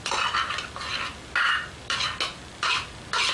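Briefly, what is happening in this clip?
Metal spoon scraping and knocking dollops of sour cream off into a glass mixing bowl: a quick run of short scrapes and taps.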